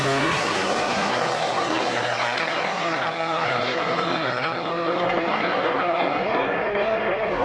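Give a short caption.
Drag-racing van launching at full throttle and pulling away down the strip, its engine note steady and dense as the high end thins out with distance.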